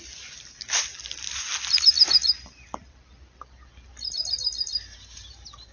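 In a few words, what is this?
bird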